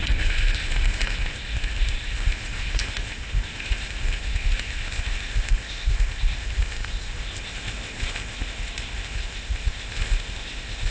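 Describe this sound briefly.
Mountain bike running fast down a gravel track: wind buffets the camera microphone and the tyres crunch over loose stones, with many sharp clicks of stones and the bike rattling.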